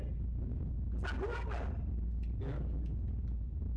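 A woman's voice preaching in two short, loud outbursts, about a second in and again near three seconds, over a constant loud low hum.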